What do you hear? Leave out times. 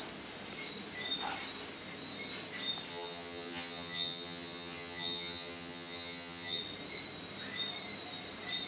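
Crickets chirping.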